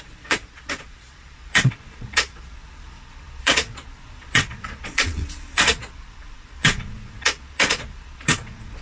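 Repeated sharp clicks of the Philips D8254 radio cassette player's cassette transport keys being pressed, about fifteen at uneven intervals, with a faint low hum briefly after a few of them. The deck is reluctant to rewind.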